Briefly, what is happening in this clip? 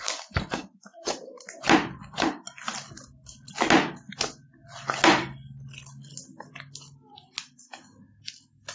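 Clear slime loaded with foam beads and Play-Doh being kneaded and squeezed by hand: irregular wet squelches and crackly pops, some much louder than others.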